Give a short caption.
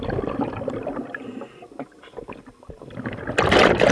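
Scuba diver's regulator breathing heard underwater.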